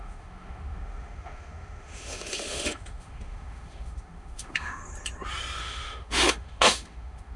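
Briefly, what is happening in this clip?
Eating ramen from a stainless steel pot: chopsticks clicking against the pot as the noodles are stirred, and repeated short breathy bursts of slurping and blowing on the hot noodles.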